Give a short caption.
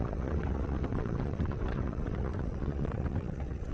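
Wind buffeting the microphone at an open car window over the car's road noise while driving at speed.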